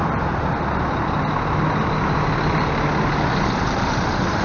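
Intercity coach driving slowly past close by, its diesel engine giving a steady low drone.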